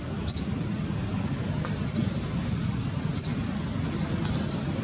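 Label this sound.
animal chirps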